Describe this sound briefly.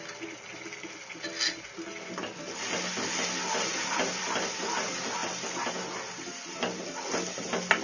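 Several sharp knocks of a wooden spatula against the bowl and pan as a wet turmeric, ajwain and dry-ginger paste is scraped into poppy seeds frying in ghee.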